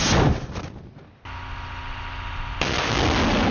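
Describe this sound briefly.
M142 HIMARS rockets launching: a sudden loud rush of rocket exhaust that swells in several surges.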